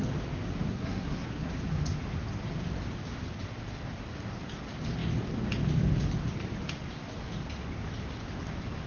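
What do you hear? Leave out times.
Steady rain falling, with individual drops ticking sharply on nearby surfaces. Low rolls of thunder swell up a few times.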